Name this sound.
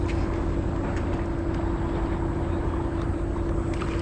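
engine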